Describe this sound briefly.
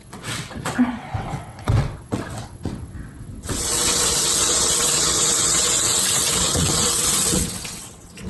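A few sharp knocks and clunks of handling.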